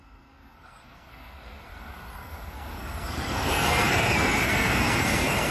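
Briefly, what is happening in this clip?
Two coupled Eurostar Class 374 (Siemens Velaro e320) high-speed trains running past at speed without stopping.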